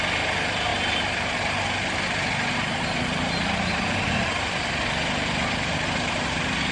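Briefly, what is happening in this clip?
Steady background rumble of distant motor traffic.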